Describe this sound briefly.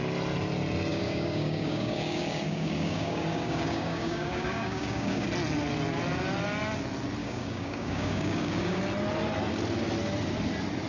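Several demolition derby cars' engines revving at once, their pitch rising and falling again and again as the cars accelerate and back off while ramming each other.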